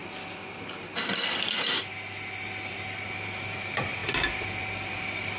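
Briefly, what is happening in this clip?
Kitchenware knocking and clattering: a metal pan and a glass bowl being handled.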